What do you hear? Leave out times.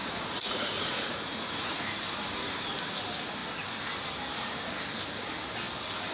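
Fingernails cracking head-lice nits pulled from the hair: a few sharp, brief clicks.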